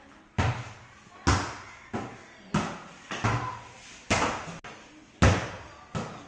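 A volleyball being bumped and set back and forth between two players, each contact a sharp slap that echoes in a bare tiled room, about one hit a second with a few lighter touches in between.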